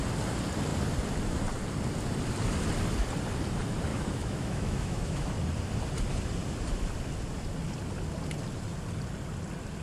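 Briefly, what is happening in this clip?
Surf surging and washing over shoreline rocks in a steady rush, with wind noise on the microphone.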